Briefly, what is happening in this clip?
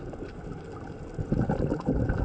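Scuba regulator breathing heard underwater.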